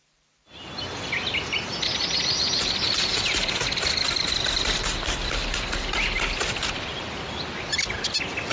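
Silence for about a second, then faint forest ambience: birds chirping and many light ticks scattered through it.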